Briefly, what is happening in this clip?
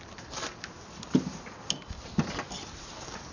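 Nylon cam-buckle tie-down straps being handled and thrown over a paddle board on a car roof rack: scattered rustles and a handful of sharp clicks and knocks from the buckles.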